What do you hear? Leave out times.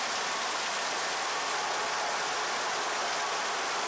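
Crawler rice combine harvester running steadily at working speed while cutting and threshing rice, a loud, even, hissing mechanical noise with no change in pitch.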